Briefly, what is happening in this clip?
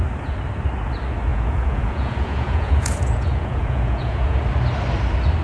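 Outdoor street ambience.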